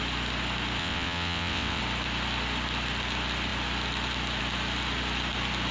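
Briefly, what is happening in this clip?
Stick welding arc burning a 3/32-inch 6013 rod, a steady crackling sizzle, over the steady low hum of a Lincoln Ranger 225 engine-driven welder running.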